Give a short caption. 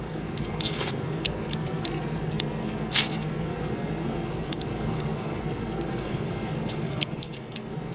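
Small plastic building bricks clicked and pressed together by hand, giving scattered sharp clicks.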